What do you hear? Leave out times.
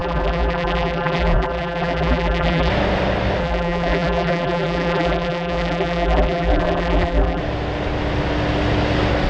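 Cat Lexion 585R combine harvesting corn, running steadily with a droning note.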